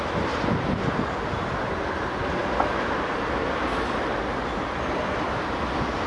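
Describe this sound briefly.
Freight train of ethanol tank cars rolling past: a steady run of steel wheels on rail.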